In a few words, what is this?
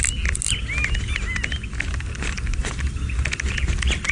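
animal calls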